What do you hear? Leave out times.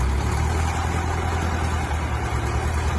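Diesel engine of an old wheel loader with forks running steadily, working a heavy load, with a few swells in engine speed.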